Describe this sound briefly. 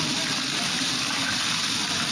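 LEGO Technic Great Ball Contraption modules running, motors and plastic gearing making a steady mechanical whir as a step-lift elevator raises the balls.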